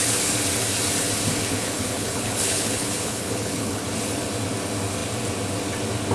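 Fried masala paste in a non-stick pan sizzling and hissing with water just added, stirred with a wooden spatula. The sizzle fades gradually, with a short louder flare about two and a half seconds in.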